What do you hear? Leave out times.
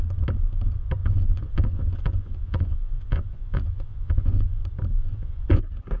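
Jeep Wrangler JL crawling over a rocky off-road trail.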